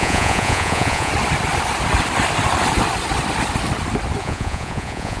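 Rough surf breaking and washing over shoreline rocks, with wind buffeting the microphone in low rumbling gusts.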